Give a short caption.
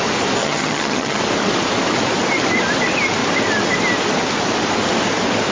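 Mountain river cascades rushing steadily.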